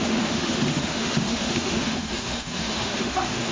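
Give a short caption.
A dog sled running over rough glacier snow: a steady, loud scraping noise from the runners, with the unsprung sled jolting over the uneven surface.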